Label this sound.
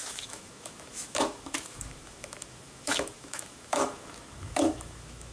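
slime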